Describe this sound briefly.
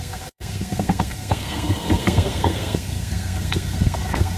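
A motor vehicle engine runs steadily in a low rumble, with scattered clicks and two short rustles.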